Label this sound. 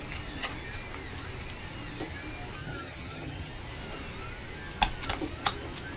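3D printer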